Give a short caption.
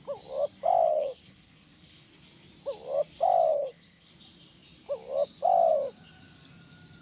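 Spotted dove cooing over and over in its 'kuk 1' call style.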